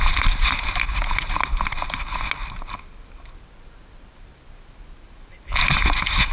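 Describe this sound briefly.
Rubbing, scraping and knocking noise from a GoPro strapped to a golden retriever's back as the dog moves.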